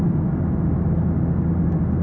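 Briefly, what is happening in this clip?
Steady cabin noise of a Boeing 737-800 in flight, heard from a window seat beside the wing: its CFM56-7B turbofan engines running and air rushing past the fuselage. The sound is an even, low rumble.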